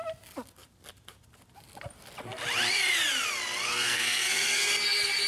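A small handheld power polisher with a foam pad spins up about two and a half seconds in. Its whine sags briefly in pitch, recovers, then holds steady as it buffs medium-grade swirl remover polish on a plastic headlight lens.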